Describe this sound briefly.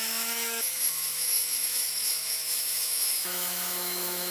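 Handheld electric power tools working purple heart hardwood, one after another: an angle grinder with a sanding disc, a DeWalt trim router, and a random orbital sander.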